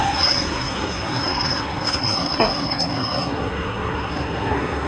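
Passenger train coaches rolling slowly past on the rails, with thin high-pitched wheel squeal and a few sharp clicks over the first few seconds; the squeal then fades and the rolling noise slowly eases.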